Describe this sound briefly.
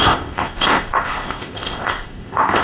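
Sticks of blackboard chalk clicking and knocking as they are handled, set down on a small blackboard and knocked against one another.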